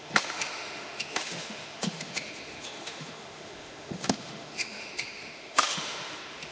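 Badminton rally: rackets striking a shuttlecock, about six sharp hits roughly a second apart, trading back and forth between the two players.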